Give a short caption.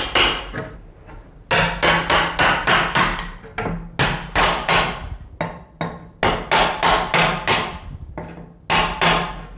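Steel chisel tapped along a wooden nosing board with a hammer, scraping off dried construction adhesive and filler, in bursts of quick sharp strokes.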